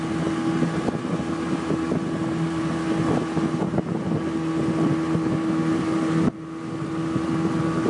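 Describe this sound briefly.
Tow boat's engine running steadily under way, a constant even hum, over a steady rush of wind and churning wake water.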